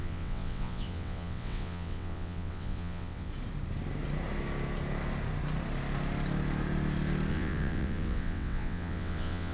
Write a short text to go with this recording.
At the station exit, Bird calls, Traffic Sound, Binaural recordings, Sony PCM D50 + Soundman OKM II